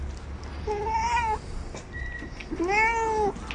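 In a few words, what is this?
cat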